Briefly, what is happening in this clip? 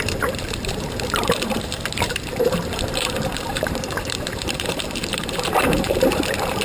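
Muffled underwater sound picked up by a GoPro in its waterproof housing just below the surface: water sloshing and swirling, with scattered small clicks and crackles.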